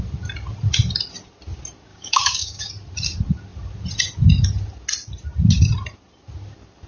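Cardboard phone-box packaging being handled: scattered rustles, scrapes and light knocks of card, with several sharper clicks.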